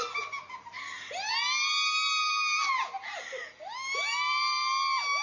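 Shrill human screaming: a few short shrieks, then two long high-pitched screams of about a second and a half each, the first starting near one and a half seconds in and the second near four and a half.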